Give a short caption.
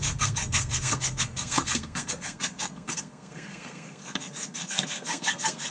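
Hand saw cutting PVC pipe with quick, regular back-and-forth strokes.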